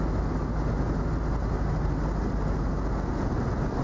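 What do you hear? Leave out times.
ICP Savannah ultralight's engine and propeller running steadily, heard from inside the cockpit with wind noise, as the aircraft comes in on approach to a grass field.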